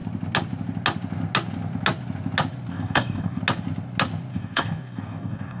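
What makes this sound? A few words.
engine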